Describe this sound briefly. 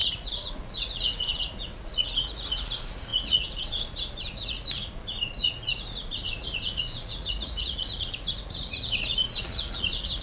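A flock of young chicks peeping continuously: many short, high-pitched, falling cheeps overlapping one another.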